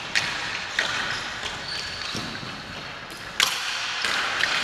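Ball hockey sticks and ball knocking on the concrete arena floor during play: a few sharp clacks, the loudest about three and a half seconds in, over the murmur of the hall.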